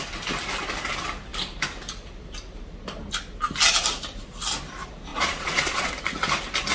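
Close-up eating sounds of a person eating bakso meatball soup: chewing and wet mouth noises in short, irregular bursts, with small clicks between them.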